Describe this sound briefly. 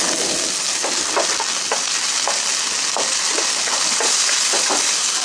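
Vegetables sizzling in hot oil in a pan, with green peas just added, while a spatula stirs them, making scattered scraping taps and crackles over the steady hiss.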